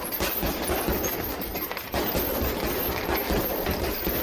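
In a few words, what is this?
punching bag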